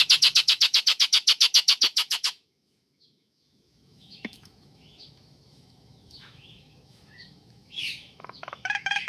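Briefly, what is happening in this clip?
Caged common myna calling.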